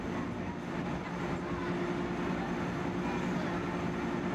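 Steady low drone of a car ferry's engines and machinery, running evenly with a constant hum.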